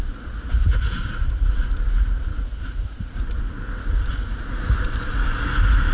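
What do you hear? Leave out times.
Wind buffeting the microphone, with the hiss of snow under a rider descending a powder slope and scattered thumps from bumps and turns.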